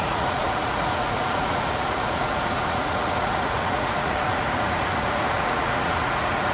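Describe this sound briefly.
Tour coach's diesel engine running steadily.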